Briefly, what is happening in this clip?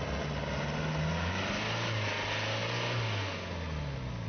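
Holden four-wheel-drive ute's engine revving up and down repeatedly as it climbs a slippery, rutted mud hill.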